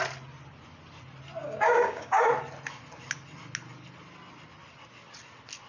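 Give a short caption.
A dog barking.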